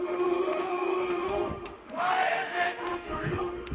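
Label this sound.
team chant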